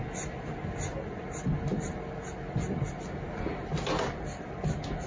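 Graphite pencil drawing short straight lines on sketchbook paper: a series of faint, brief scratches, one for each stroke, with one louder and longer scratch about three-quarters of the way through.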